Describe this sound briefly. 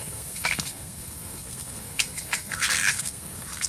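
Husk sheaths being torn and peeled off a fresh bamboo shoot by hand: irregular crackly tearing and scraping.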